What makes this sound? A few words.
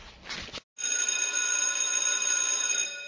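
bell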